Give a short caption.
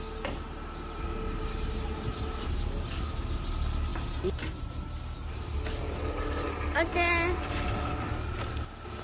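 A car engine.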